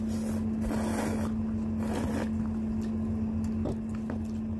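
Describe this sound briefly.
A person slurping instant noodles from a soup bowl in three noisy pulls.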